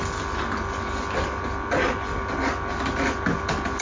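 A steady hum made of several even tones, with faint rustles in the middle and a sharp click near the end.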